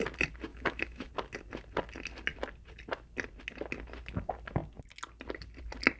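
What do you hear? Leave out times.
A person biting into and chewing an Oreo ice cream sandwich, with many irregular crunches.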